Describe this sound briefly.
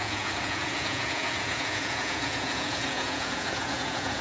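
Motor-driven LEGO Technic multi-cylinder engine model running: a steady whirring clatter of plastic pistons, gears and the electric drive motor.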